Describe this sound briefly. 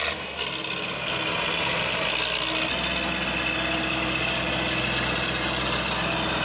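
Diesel farm tractor engine working hard under load as it pulls a heavily loaded sugarcane trailer.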